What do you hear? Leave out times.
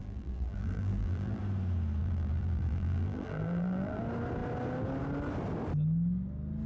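1990 Pontiac Firebird's throttle-body-injected engine, breathing through a now functional hood scoop, pulling hard under acceleration on the road. Its pitch climbs and levels off several times across a few edited takes.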